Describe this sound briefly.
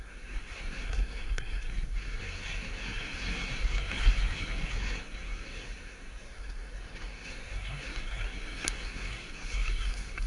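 Downhill mountain bike ridden fast on a dry dirt trail.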